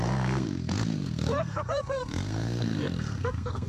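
Modified Kawasaki KLX110 pit bike's single-cylinder four-stroke engine revving up and down in repeated bursts of throttle as it climbs a steep dirt wall. Near the end it drops back to a steady, pulsing idle.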